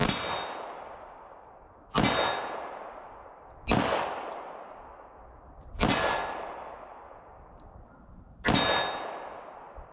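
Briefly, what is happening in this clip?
Kimber K6s Target revolver firing .38 Special 158-grain target loads double action.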